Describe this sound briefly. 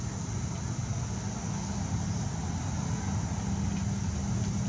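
Steady outdoor background noise: a constant low rumble with a steady high-pitched hiss above it and no distinct events.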